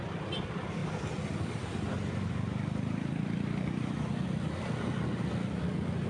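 Motorcycle running steadily on the road: a low engine hum under a broad haze of wind and traffic noise.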